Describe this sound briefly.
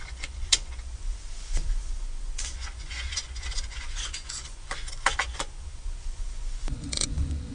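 Small metal clicks and rubbing as a desktop CPU is freed from its LGA socket's retention lever and load plate and lifted out.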